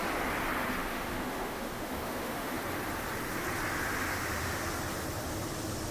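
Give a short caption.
Typhoon wind rushing steadily, its pitch swelling and easing a few times, with no distinct sounds standing out.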